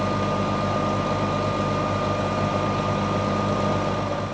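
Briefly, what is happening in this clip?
Construction machinery engine running steadily, with a constant high whine over a low drone.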